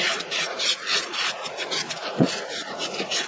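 Foam brush stroking varnish onto the edges of a teak panel: faint, repeated rubbing strokes, with a light knock about two and a half seconds in.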